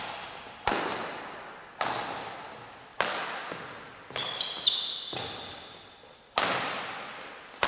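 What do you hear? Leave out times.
Badminton racket strikes on a shuttlecock.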